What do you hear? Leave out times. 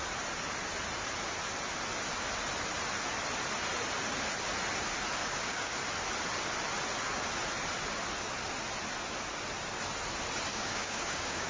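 Heavy rain and strong wind of a cyclone, a loud, steady rushing noise.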